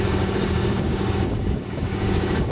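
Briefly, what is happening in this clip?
An engine idling steadily, with a faint steady whine above its note.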